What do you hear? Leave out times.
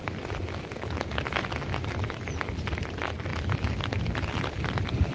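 Wind blowing on the microphone as a steady low rumble, with many irregular crackling taps over it.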